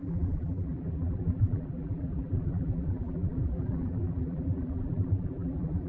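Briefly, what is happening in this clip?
Steady low rumble of a car driving, heard from inside the cabin: engine and tyre noise on the road.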